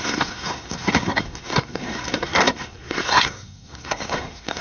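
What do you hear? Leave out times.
Camping cook kit being unpacked by hand: a stuff sack's fabric rustling.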